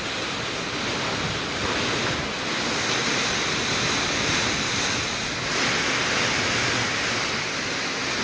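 Typhoon wind and heavy driving rain: a steady rushing noise that grows a little louder in gusts from about two and a half seconds in.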